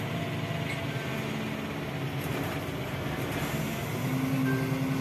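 NefAZ city bus driving along, heard from inside near the front door: a steady low drivetrain hum with road noise. The hum gets a little louder about four seconds in.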